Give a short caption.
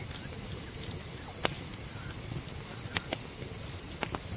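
Burning campfire wood giving scattered sharp crackles and pops, over a steady high-pitched chorus of night insects trilling.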